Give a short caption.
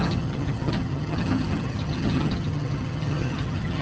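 Diesel engine of a skid-steer loader running steadily as it pushes backfill dirt.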